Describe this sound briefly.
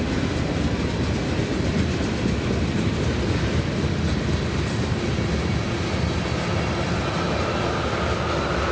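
Freight cars, mostly tank cars, rolling past: the steady rumble of steel wheels on the rails.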